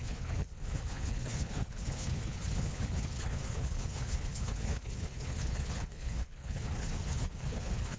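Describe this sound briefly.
Vehicle riding on a rough gravel road, heard from inside: a steady loud mix of engine, tyre and road rumble.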